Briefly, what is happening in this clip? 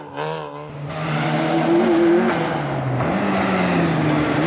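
Rally car engines revving hard, the pitch climbing and dropping again and again with gear changes and lifts as cars pass one after another.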